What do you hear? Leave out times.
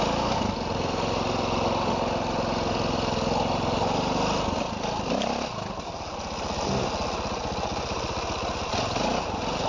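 Dirt bike engine running hard while being ridden along a trail.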